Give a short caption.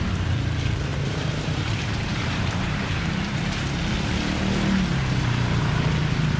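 A motor vehicle's engine running close by, its pitch shifting, over a steady hiss of rain.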